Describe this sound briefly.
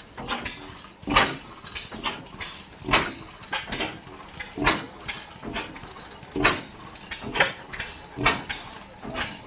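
Antique upright single-cylinder stationary gas engine running slowly.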